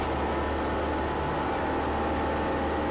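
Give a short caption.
Cummins ISL9 diesel engine and Allison B400R6 transmission of a 2011 New Flyer Xcelsior XD40 transit bus running as the bus drives, heard inside the passenger cabin: a loud steady drone with several slowly drifting tones over road noise.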